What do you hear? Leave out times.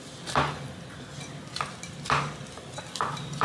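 A glass set down on a table.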